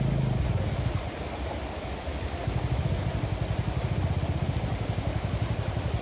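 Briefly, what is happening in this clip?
A vehicle engine running with a fast, even low throb over the steady rush of river water.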